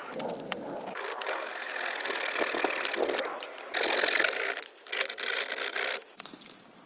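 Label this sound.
hand saw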